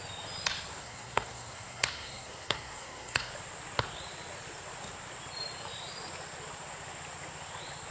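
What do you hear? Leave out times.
Insects keep up a steady high-pitched drone throughout.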